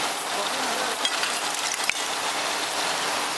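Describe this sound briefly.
Glass vial forming machine running: a steady hiss from its burner flames heating the glass tubes, with scattered light clicks from the rotating mechanism and a faint steady hum under it.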